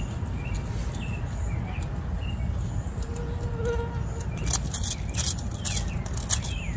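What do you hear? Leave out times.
Opossum chewing crunchy food.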